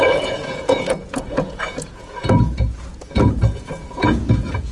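Irregular metal clanks and knocks with a ringing tone, the heaviest from about two seconds in: tools and metal parts at a truck's axle hub as a half-shaft is worked loose.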